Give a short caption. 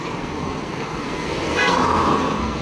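Road traffic: cars passing one after another.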